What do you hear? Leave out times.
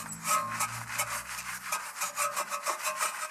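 Wheel brush scrubbing back and forth inside a wet alloy wheel's spokes and barrel.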